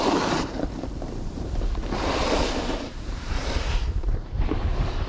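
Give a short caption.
Wind buffeting the microphone of a camera moving fast down a ski slope, a steady low rumble, with about four surges of hissing scrape as edges carve across packed snow.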